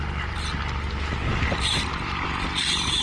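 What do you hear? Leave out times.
Steady wash of small waves and wind on the microphone.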